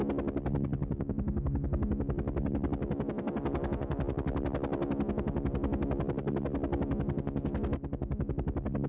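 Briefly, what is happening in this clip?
Boeing CH-47 Chinook tandem-rotor helicopter hovering close overhead, its rotor blades beating in a loud, fast, steady chop.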